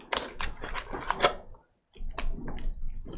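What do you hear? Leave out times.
Crinkling and rustling of a Panini Prizm retail card box being torn open and its foil card packs handled and stacked.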